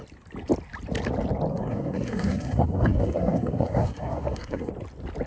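Kayak being paddled on open water, with a heavy rumble of wind on the microphone that swells through the middle and eases near the end. There is a sharp knock about half a second in.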